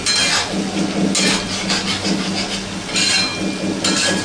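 A metal spatula stirring and scraping a thick potato and broccoli curry in a metal kadai, in several uneven strokes, over the steady sizzle of the simmering curry.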